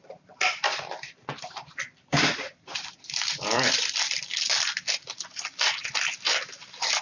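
Foil wrapper of a hockey card pack crinkling and tearing as it is ripped open and crumpled by hand, in a run of irregular sharp crackles.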